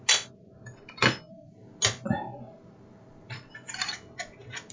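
Metal selenium rectifier plates being set down one after another on a workbench: three sharp clicks about a second apart, then a few faint light clinks and scrapes.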